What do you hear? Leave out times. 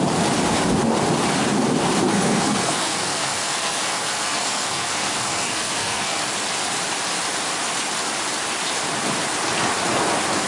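Heavy monsoon rain pouring steadily, with thunder rumbling.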